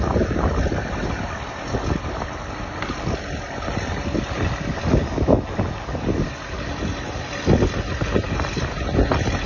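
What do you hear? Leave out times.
Low engine rumble with wind buffeting the microphone in irregular gusts.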